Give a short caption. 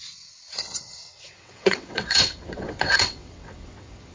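Handling noise of a small bench vise and a brass euro cylinder lock being loosened, moved and set down on a wooden table: scattered clicks and knocks.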